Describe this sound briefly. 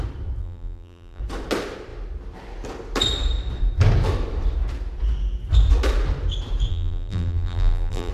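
A squash rally: repeated sharp cracks of the ball off rackets and court walls, thudding footsteps on the wooden floor, and short high squeaks of court shoes as the players turn.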